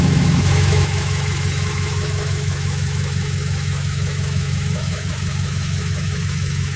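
Mazdaspeed3's turbocharged 2.3-litre four-cylinder engine idling steadily under a steady hiss, a little quieter after about a second.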